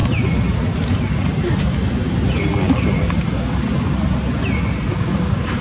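Steady high-pitched insect drone of crickets or cicadas, with several short falling chirps scattered through it.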